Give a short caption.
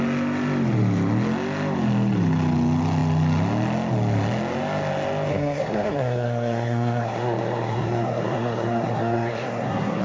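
Engine of a lifted mud truck on huge tires revving hard as it plows through deep mud.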